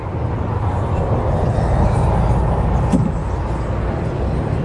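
Business jet engine noise growing louder as the aircraft passes, loudest about two to three seconds in and then easing slightly, with a low rumble beneath and one sharp click about three seconds in.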